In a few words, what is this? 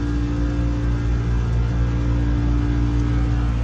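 AC condensing unit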